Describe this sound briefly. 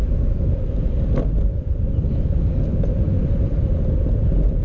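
Steady low rumble of wind and tyre noise on the microphone while riding a bicycle.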